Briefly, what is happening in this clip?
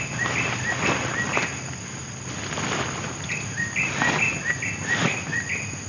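A bird singing in about four bouts of quick repeated notes, over a steady high-pitched insect drone. Scattered rustles and light knocks come from a tent's fabric and poles being handled and from steps on dry leaf litter.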